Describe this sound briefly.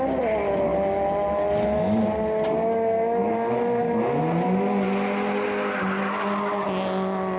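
Honda Integra's four-cylinder engine revving hard, its pitch sweeping up and falling back several times, with tyre squeal as the front wheels spin in a burnout.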